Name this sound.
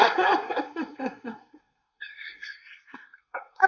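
laughter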